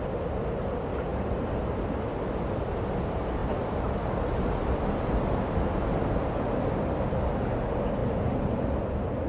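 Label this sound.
wind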